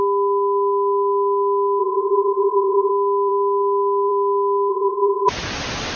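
Steady television test-card tone, two pitches held together without change, which cuts off abruptly about five and a half seconds in and gives way to the hiss of TV static.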